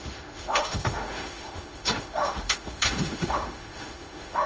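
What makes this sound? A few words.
handling noise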